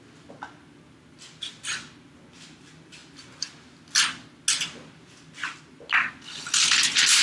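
Short crinkling and scraping sounds from aluminium highlighting foil being handled and a tint brush worked over it, about a dozen separate strokes, merging into a continuous rustle in the last second.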